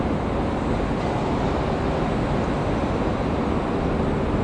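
Steady low outdoor city rumble, an even noise with no distinct events and no train passing.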